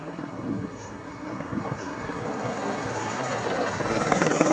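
A motor vehicle's engine running, growing louder over the last couple of seconds as it draws near.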